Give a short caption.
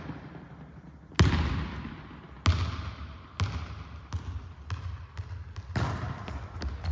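A volleyball being struck and slapping on the floor in a large gym hall, about a dozen sharp smacks that each ring on in the hall's echo.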